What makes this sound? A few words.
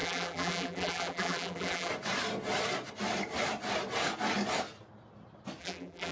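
handsaw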